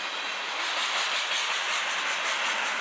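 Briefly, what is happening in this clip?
Union Pacific tank cars rolling past.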